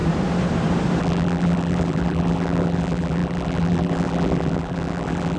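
A steady low motor hum under a rushing, wind-like noise.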